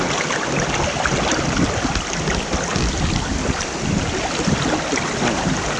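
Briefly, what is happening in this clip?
Shallow river water flowing and rippling, with wind buffeting the microphone in uneven low gusts.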